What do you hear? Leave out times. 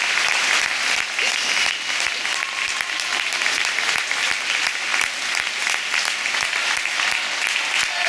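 Audience applauding in an ice rink: a modest crowd's steady clapping, with the separate hand claps clearly heard.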